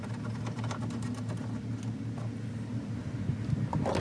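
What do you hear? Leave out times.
Socket ratchet clicking in quick runs as a bolt is turned down, with scattered clicks and knocks of parts being handled.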